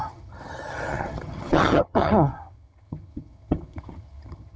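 A man coughs and clears his throat, followed by a few light clicks and taps in the second half.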